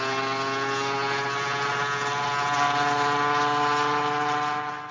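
Small moped engine running steadily under way, its pitch rising slowly. It cuts off suddenly at the very end.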